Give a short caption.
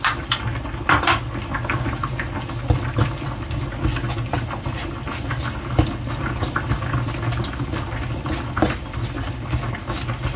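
Wooden spatula stirring and scraping red curry paste and coconut cream in a nonstick wok.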